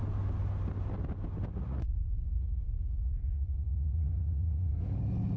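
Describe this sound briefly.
1969 Chevrolet Impala engine through a freshly fitted 3-inch dual exhaust with Summit Racing mufflers, heard from inside the cabin under hard acceleration.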